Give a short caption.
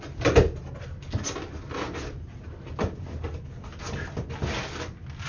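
A sealed box of baseball cards being opened and handled: cardboard and wrapper rustling, with scattered clicks and knocks.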